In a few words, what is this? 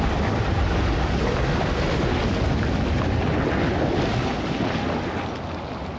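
rumble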